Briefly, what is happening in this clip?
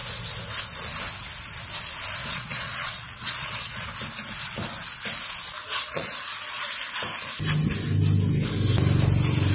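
A hand in a thin plastic glove kneading mashed potato, shredded chicken and chopped herbs in a plastic bowl: steady crackly rustling and squishing.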